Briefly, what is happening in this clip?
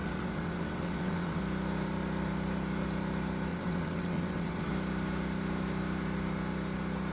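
Hydraulic log splitter's 6.5 hp engine running steadily.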